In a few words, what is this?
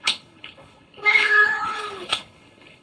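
cat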